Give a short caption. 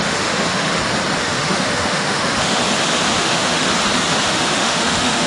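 Forest birds chirping.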